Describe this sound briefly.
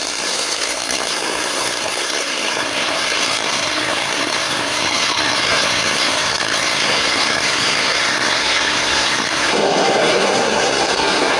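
Automatic longitudinal butt-seam welder running a wire-fed (MIG) arc along a steel-plate seam: a steady frying hiss of the welding arc.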